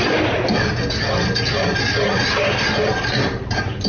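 A utensil stirring sugar and water in a metal saucepan on the stove, with soft scraping and light clinks against the pot as the sugar dissolves into syrup.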